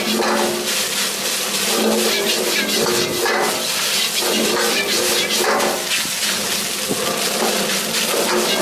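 Metal ladle and spatula scraping and clanking against a wok as fried rice is tossed and stirred, over a steady hiss of the rice sizzling.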